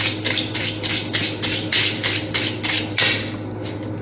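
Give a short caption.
A deck of tarot cards being shuffled by hand.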